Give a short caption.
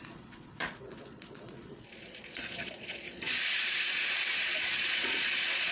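Uttapam batter sizzling on a hot pan.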